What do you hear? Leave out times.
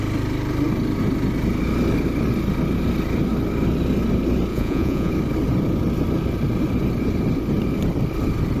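Honda Bros 150's single-cylinder four-stroke engine running at a steady pace while the motorcycle is ridden, heard from the saddle.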